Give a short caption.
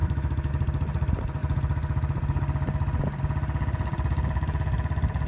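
Royal Enfield Bullet Standard 350's single-cylinder engine running steadily under way, its low exhaust note the loudest thing throughout.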